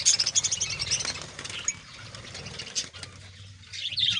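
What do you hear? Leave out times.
Budgerigars chattering in loud bursts of rapid, high chirping, with short quieter pauses between bursts.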